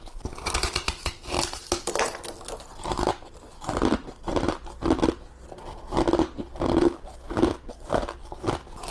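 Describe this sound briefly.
A person biting and chewing chunks of powdery humidifier frost ice, picked up close by a clip-on microphone: a dense, irregular run of crisp crunches.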